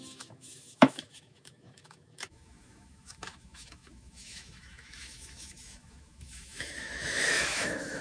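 Paper cutouts and a glossy magazine page being handled and slid over one another: a sharp tap about a second in, a few faint ticks, then paper rustling and sliding for about a second and a half near the end.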